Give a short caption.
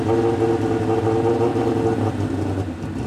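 BMW 3.0 CSL Group 2 race car's 3.2-litre straight-six running at a fast idle while warming up through its twin side exhausts.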